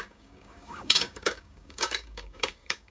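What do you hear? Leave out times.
Plastic DVD cases being handled: irregular sharp clicks and clacks.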